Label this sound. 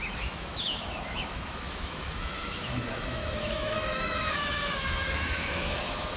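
drone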